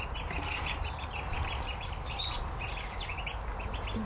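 A downy young fowl peeping: a rapid, continuous run of short high-pitched peeps, several a second.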